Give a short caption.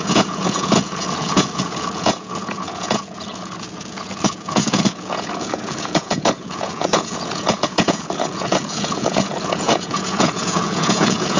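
Bike rattling and clattering as it is ridden, many small knocks over a steady hum.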